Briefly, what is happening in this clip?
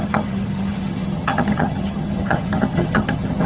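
Small steel gears and shafts of a Hasler Bern railway speedometer mechanism clicking and ticking against each other and the housing as they are fitted by hand, in irregular clusters of light metallic clicks. A steady low hum runs underneath.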